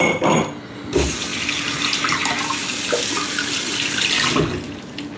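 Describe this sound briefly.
A few knocks and clinks.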